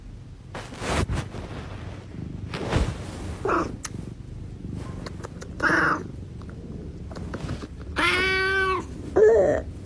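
Orange tabby cat meowing while being held and kissed. There is a brief cry about six seconds in, then a long meow held at a steady pitch near the end, and right after it a short, loud one.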